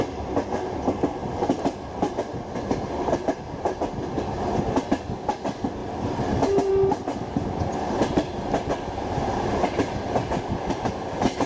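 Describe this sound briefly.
Running noise of a passenger train coach heard from inside at the window: a steady rumble and rush of wind, with the wheels clattering over rail joints throughout.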